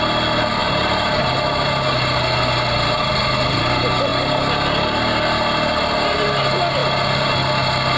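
Quad (ATV) engine running while riding along a dirt trail, loud and close. Its low note eases off a little in the middle and picks up again near the end.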